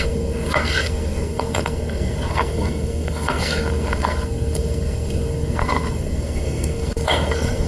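Kitchen knife cutting soft canned green chiles on a plastic cutting board: a few separate sharp taps of the blade against the board, spaced irregularly, the loudest near the end.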